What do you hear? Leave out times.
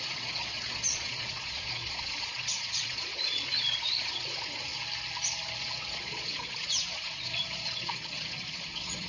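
Steady trickling and splashing of a waterfall sound, played to stimulate a caged double-collared seedeater to sing.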